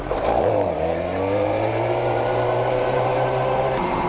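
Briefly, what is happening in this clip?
Suzuki GSX-R sport bike's inline-four engine, heard on the rider's camera, running at low revs while rolling slowly.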